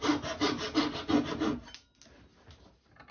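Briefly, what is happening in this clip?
Coping saw cutting a cope in white crown molding, following the profile.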